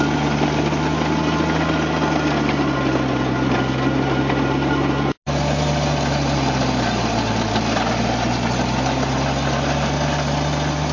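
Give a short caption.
Toro Dingo compact utility loader's engine running steadily while its Harley power rake works through loose gravel.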